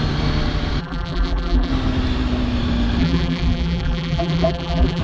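2006 Yamaha R1 inline-four engine easing off after a rev-up, its drone falling slowly in pitch, with wind rushing over the helmet-mounted microphone.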